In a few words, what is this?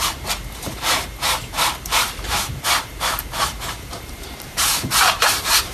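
paintbrush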